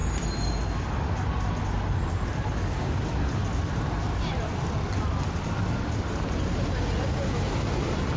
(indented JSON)
{
  "title": "Escher Wyss, Zürich, Sound and the City - Sound and the City #19",
  "date": "2012-07-18 20:10:00",
  "description": "Die Beats aus der nahen Dance Factory – die Bewegungen sind durch die offene Glasarchitektur nicht nur zu sehen, sondern auch zu hören – rücken die Stadtgeräusche in ein anderes Licht: Die Schritte über den kleinen Kiesplatz fügen sich in den Puls, eine Hupe spielt mit, Gesprächsfetzen bewegen sich, so auch Tellerklappern und Verkehrsgeräusche. Bremsquietschen, weg- und anfahrende Trams.\nArt and the City: Alexander Hanimann (Vanessa, 2012)",
  "latitude": "47.39",
  "longitude": "8.52",
  "altitude": "411",
  "timezone": "Europe/Zurich"
}